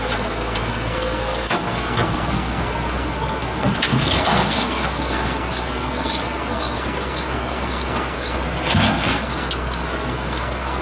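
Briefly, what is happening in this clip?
Heavy diesel truck engine running steadily.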